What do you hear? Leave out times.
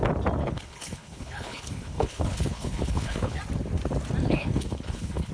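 Strong wind buffeting the microphone throughout, a loud, uneven low rumble that swells and drops in gusts.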